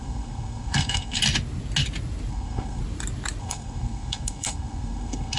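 Irregular small metallic clicks and ticks of tweezers and brass lock pins being handled at a pin-tumbler lock cylinder plug while it is re-pinned. The sound is faint, with a few sharper clicks spread through.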